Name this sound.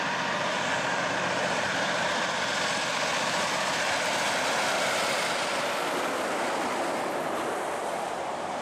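truck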